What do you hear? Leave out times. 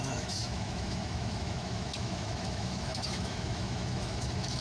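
A vehicle's engine idling steadily, heard from inside its cabin.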